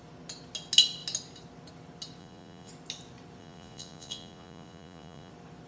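Clinks and taps of a glass mason jar mug being handled, with the straw knocking in it: a quick cluster about half a second in, the loudest, then a few lighter clinks up to about four and a half seconds in. A steady low hum underneath.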